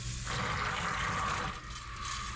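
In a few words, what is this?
sump pump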